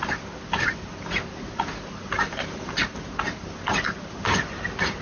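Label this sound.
computer clicks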